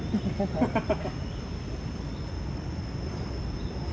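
Steady high insect drone over a low background rumble, with a brief burst of voice-like sounds about half a second to a second in.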